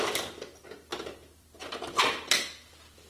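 Golf balls being scooped up with a golf shag bag's pickup tube, pressed down over balls on carpet: a handful of short clacks and scrapes as each ball is forced up into the tube against the balls already inside.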